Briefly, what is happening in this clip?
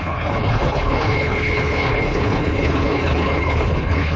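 Garbage truck's hydraulic pump whining over the rumble of the revved diesel engine while the automated side-loader arm lowers a cart back to the ground.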